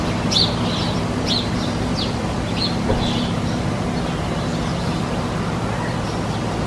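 Small birds chirping in short, scattered calls, most often in the first half, over a steady low background hum.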